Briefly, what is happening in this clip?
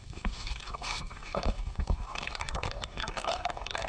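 Underwater water noise heard through an action camera: a low rumble and gurgling as a diver hauls an octopus out of its hole and swims upward.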